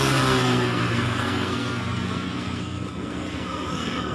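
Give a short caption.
An engine running steadily.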